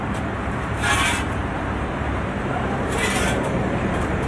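Two short rasping scrapes on sheet metal, about two seconds apart, over a steady low rumble.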